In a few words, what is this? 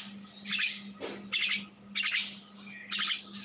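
bird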